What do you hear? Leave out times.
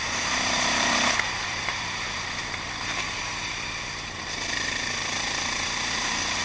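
Yamaha XT660X single-cylinder four-stroke engine with a Mivv exhaust under way, revving up and dropping back sharply several times, with a steady rush of wind.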